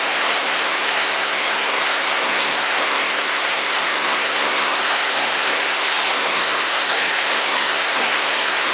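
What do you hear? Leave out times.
Steady rush of a waterfall: an even hiss of falling water that holds at one level throughout.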